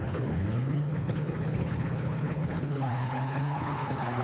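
Drag-racing car's engine revving up about half a second in, then holding high revs, with a high squeal joining about halfway through and the revs climbing again near the end.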